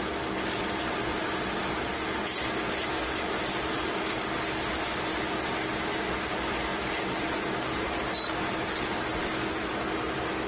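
Chicken pieces frying in a stainless steel pan, a steady hiss under a low steady hum, with a few short clicks of the utensil against the pan as it is stirred, the loudest about two seconds in.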